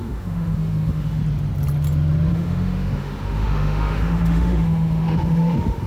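A low, steady motor drone whose pitch shifts a few times.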